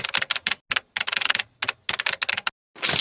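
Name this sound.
keyboard typing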